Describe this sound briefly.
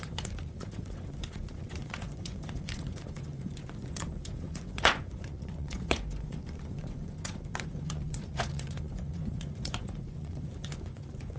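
Wood fire burning in a fireplace: a steady low rumble of flames with irregular crackles and pops from the burning logs.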